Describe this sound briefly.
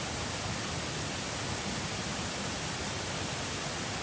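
Janet's Foss, a small waterfall, rushing steadily into its pool.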